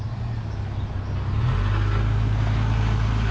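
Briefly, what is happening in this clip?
Car engine and road noise heard from inside the cabin.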